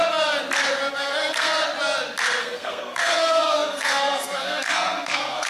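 A row of men chanting a poem's verse together in chorus, with loud unison hand claps at a steady beat, about one clap every second or less.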